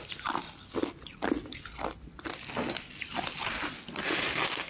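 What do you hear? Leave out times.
Hard frozen ice being bitten and chewed: many sharp crunches in irregular succession.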